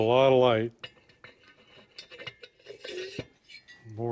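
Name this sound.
rotary tool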